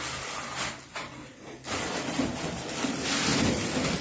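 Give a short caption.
Rustling and handling of cardboard sweet boxes and packaging, coming in stretches with short breaks.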